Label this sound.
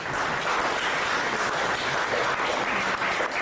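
applause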